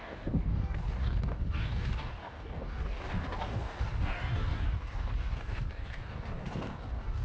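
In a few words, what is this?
wind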